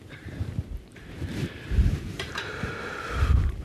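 Marker drawing on a whiteboard, with a faint steady squeak through a long stroke in the second half and a couple of low thuds.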